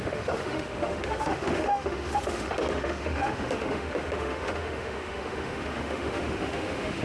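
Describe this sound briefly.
Pickup truck driving over a rough dirt farm track, heard from the open load bed: a low engine drone under wind buffeting the microphone, with scattered knocks and rattles from the bumps.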